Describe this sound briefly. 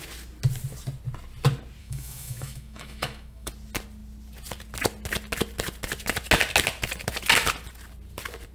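A tarot deck being shuffled by hand.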